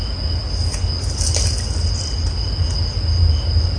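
Crickets trilling steadily in one high, unbroken note, over a low rumble, with a single sharp click about one and a half seconds in.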